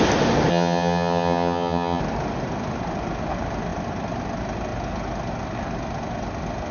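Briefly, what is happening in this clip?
Engines of Mercedes-Benz rescue vans idling and driving off, with vehicles passing close at times.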